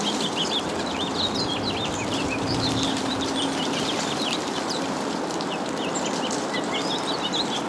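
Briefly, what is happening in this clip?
Small backyard songbirds chirping: many short, high chirps overlapping almost without pause, with a few falling whistles, over a steady background rumble.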